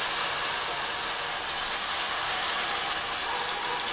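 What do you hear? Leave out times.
Coconut rotti batter hitting hot oil in an aluminium pressure cooker and sizzling.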